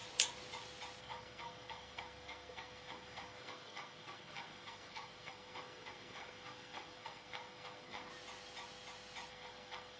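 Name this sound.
filmstrip projector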